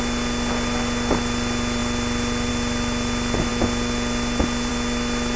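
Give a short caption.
Low, steady electrical hum with scattered faint clicks and crackles at irregular moments, the background noise of an old film soundtrack with no other sound on it.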